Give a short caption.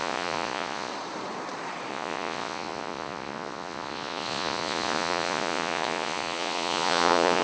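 Sea surf breaking and washing up a flat sandy beach.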